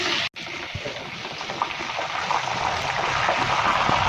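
Fresh curry leaves sizzling in hot oil with dried red chillies and dals, a faint steady frying hiss. It cuts out briefly about half a second in, then grows a little louder as the leaves are stirred.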